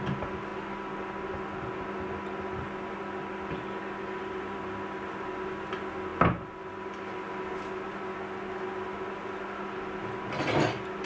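Hand-held tin opener worked on a tin can that it struggles to open, with a sharp metal clack about six and a half seconds in and rattling, scraping clicks near the end. A steady electric hum from a running kitchen appliance lies underneath.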